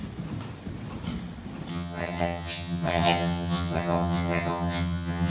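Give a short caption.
A horse cantering on the soft sand footing of an indoor arena, its hooves thudding dully and unevenly.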